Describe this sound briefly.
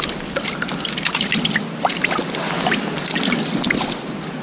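A just-caught roach and fishing line being handled at an ice-fishing hole.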